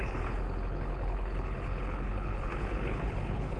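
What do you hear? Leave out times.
Engines running in traffic, heard from a motorcycle stopped beside a truck.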